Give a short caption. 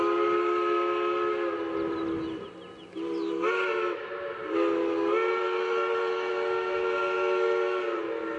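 A train's multi-chime air horn sounding four chord blasts, long, long, short, long: the standard signal sounded for a grade crossing.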